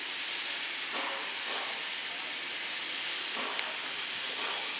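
Steam locomotive venting steam: a steady hiss with no rhythm of exhaust beats.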